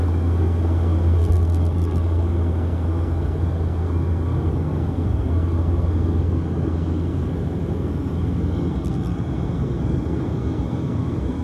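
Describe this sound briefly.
Cabin noise of a turboprop airliner on approach.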